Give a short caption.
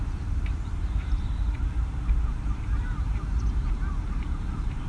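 Outdoor ambience: a low, uneven rumble of wind on the microphone.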